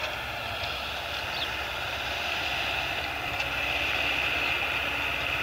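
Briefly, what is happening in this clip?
Tractor engine running steadily while pulling a manure spreader.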